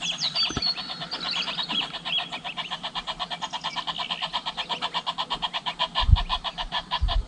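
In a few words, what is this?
goose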